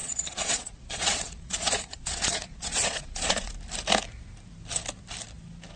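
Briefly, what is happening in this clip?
Loose metal screws and bolts clinking and rattling in a plastic tub as a hand rummages through them, a busy run of clicks that thins out.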